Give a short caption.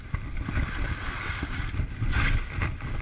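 Skis running down a groomed slope: wind rushing over the microphone and the skis hissing and scraping on packed snow, swelling and fading with each turn.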